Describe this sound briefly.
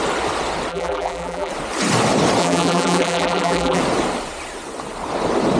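Small sea waves lapping and washing onto a sandy shore, with some wind on the microphone.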